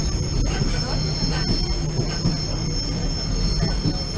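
Steady low rumble of a moving passenger train heard from inside the coach, with a steady high whine over it and a few faint clicks.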